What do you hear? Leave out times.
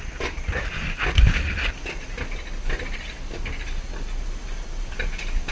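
Alpine coaster cart rolling down its metal rails.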